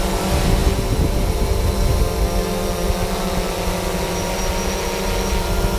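DJI Phantom quadcopter drone hovering close overhead, its propellers giving a steady hum, with a low rumble of rotor wash on the microphone that comes in suddenly at the start.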